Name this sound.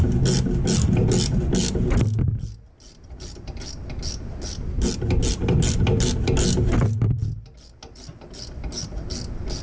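ratchet wrench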